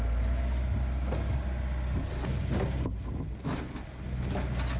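Mini excavator's engine running steadily while its log grapple loads a white pine log onto a dump truck, with several wooden knocks and clunks as the log is set down on the logs in the truck bed, the last ones near the end.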